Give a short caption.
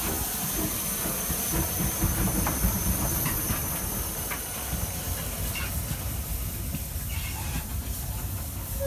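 Steam locomotive 34052 'Lord Dowding', a rebuilt Bulleid Light Pacific, running slowly past at close range with a steady hiss of steam, growing louder as it comes alongside.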